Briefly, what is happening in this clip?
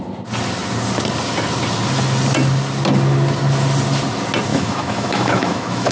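Irregular metallic clinks, clicks and knocks of hand tools and metal parts as a new front drive shaft is fitted into the wheel hub. The knocks come unevenly, in small clusters, over a faint steady hum.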